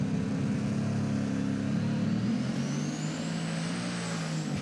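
Open super stock pulling tractor's turbocharged engine running loud and revving at the starting line. A high whine rises in pitch over the second half as the turbo spools up.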